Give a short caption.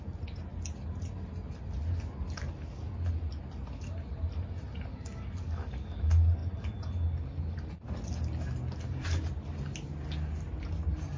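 Close-miked eating of masala chaap in thick gravy: chewing, lip smacks and the wet squish of fingers scooping through the gravy, as scattered short clicks over a steady low hum.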